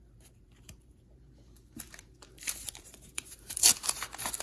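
Waxed-paper wrapper of a 1985 Topps football wax pack crinkling and tearing, starting about two seconds in as a quick run of crackles.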